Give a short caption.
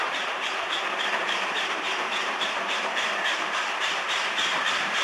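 Steam locomotive approaching under steam.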